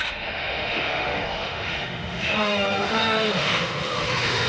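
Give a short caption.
Twin-engine jet airliner on final approach passing low overhead.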